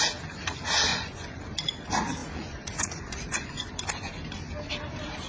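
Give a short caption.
Close-miked eating: a man chewing with lip smacks and sharp clicks, with three louder slurping rushes as rice and pork are shovelled from a bowl to his mouth with chopsticks.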